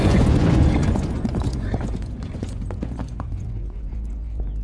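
Horse's hoofbeats on hard ground, a dense clatter at first, then thinning to separate strikes and fading as the horse draws away. A low steady hum runs underneath.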